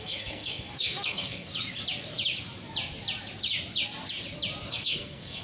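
High chirping calls: rapid runs of short chirps, each dropping in pitch, several a second, with brief gaps between the runs.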